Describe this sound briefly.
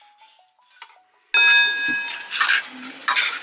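Metal ladle clinking and scraping against an aluminium pot and bowls as soup is ladled out. A run of separate sharp clinks, some ringing briefly.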